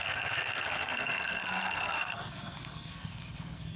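Many glass marbles clattering against each other and the grooves of a wooden zigzag slope, a dense run of rattling clicks that cuts off abruptly about two seconds in. After that only a faint low hum remains.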